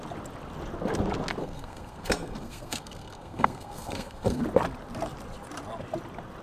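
Scattered knocks and clunks on a small boat over a steady background noise.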